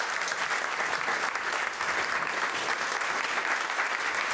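A roomful of people applauding: many hands clapping in a dense, steady patter without a break.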